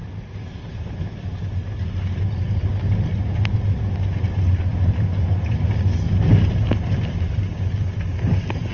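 Car engine and tyre noise heard from inside the cabin while driving slowly: a steady low rumble, with a sharp click about a third of the way in and a few faint knocks later.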